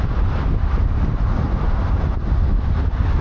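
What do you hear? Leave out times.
A car driving at speed on a highway.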